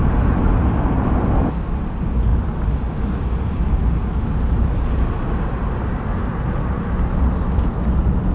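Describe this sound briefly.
Wind buffeting the microphone and tyre noise while cycling along a road.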